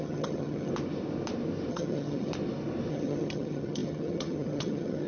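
Light hand-hammer blows on a hot axe head on an anvil, about two a second with a short break past the middle, driving the steel bit into the split cleft of a wrapped-eye axe. A steady low rumble sits underneath.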